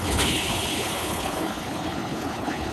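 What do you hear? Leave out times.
Steady hum inside a standing Shizuoka Railway A3000 series electric train, its air-conditioning and equipment running.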